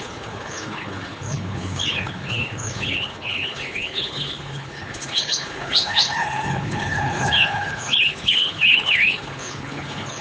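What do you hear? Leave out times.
Birds chirping: several bursts of quick, high chirps, with a few longer, lower drawn-out calls in between.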